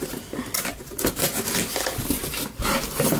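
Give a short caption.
Cardboard gift boxes and their contents being handled and moved about: an irregular run of rustles, scrapes and light knocks.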